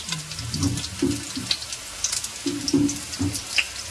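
Cooking oil crackling in a hot pan on the gas stove, a scatter of small irregular pops and spits, with faint voices in the background.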